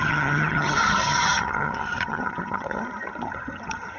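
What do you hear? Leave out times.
Scuba diver breathing through a regulator underwater.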